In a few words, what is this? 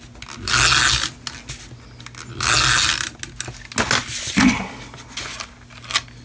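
glue runner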